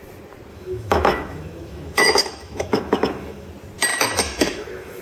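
Small glass prep bowls clinking and knocking against glass as sauce ingredients are tipped into a glass mixing bowl. There are several sharp clinks about a second apart, some with a short glassy ring.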